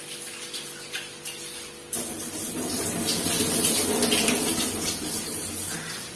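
Kitchen tap running into a steel bowl as raw prawns are rinsed by hand, the water starting about one and a half seconds in after a few light knocks of the bowl.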